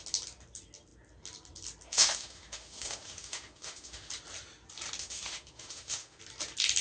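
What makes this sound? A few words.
foil wrapper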